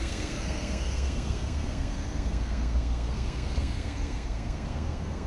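Road traffic of a city street: buses and cars passing, a steady rumbling noise.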